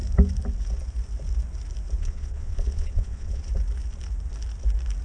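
A 20-inch unicycle with a fat tyre rolling over rough ground strewn with stones, bits of wood and weeds: a steady low rumble with scattered small clicks and crunches as the tyre rides over the debris.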